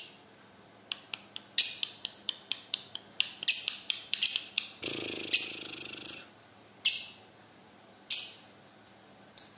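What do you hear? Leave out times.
Young caged lovebird singing.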